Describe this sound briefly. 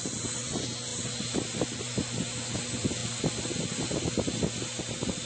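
Small quadcopter drone with round propeller guards hovering close by: the steady buzzing whine of its electric motors and spinning propellers.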